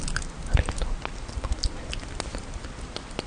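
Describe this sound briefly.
Bonfire crackling: irregular sharp pops and snaps of burning wood over a low, steady rush of flame.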